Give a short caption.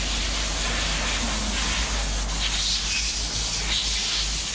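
Steady hissing spray with a low hum underneath.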